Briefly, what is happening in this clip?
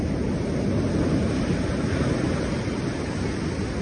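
Ocean surf breaking and washing through the shallows: a steady rush of white water with no clear pauses between waves.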